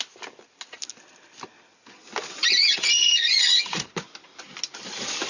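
Plastic storage drawers being shut and pulled open: light clicks and knocks, then a loud high-pitched plastic-on-plastic squeak lasting about a second and a half from about two seconds in, followed by a softer sliding rustle.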